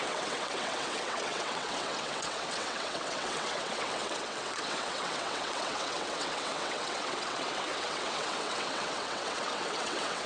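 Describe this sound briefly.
Swollen, muddy mountain stream running over a riffle in a steady hiss.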